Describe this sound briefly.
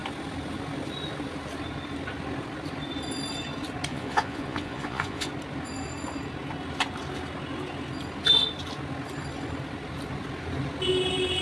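Fingers mixing and scooping rice in a stainless steel bowl, giving scattered small clicks and scrapes against the metal over a steady background hum.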